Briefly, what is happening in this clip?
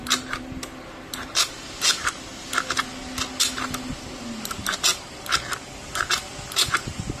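Home-cockpit Boeing 737 cut-off lever unit being worked by hand, giving a string of sharp, irregular plastic clicks as the lever moves through its detents.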